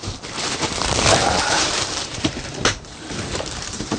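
A Murphy bed being swung up into its wall cabinet: a rustle of its plastic wrapping and bedding as it lifts, then one sharp knock just before three seconds in as it comes up.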